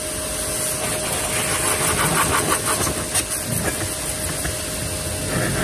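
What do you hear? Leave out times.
Yamasu mini pressure washer running: a steady pump-motor hum under the hiss of the water jet. The spray noise grows louder and quieter by turns.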